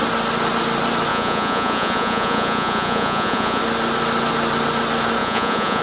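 Vehicle engine idling with a steady, even hum, with a few faint high chirps over it.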